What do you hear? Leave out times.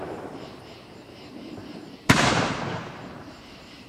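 A Rolling Thunder 500-gram consumer firework cake with 3-inch shots firing.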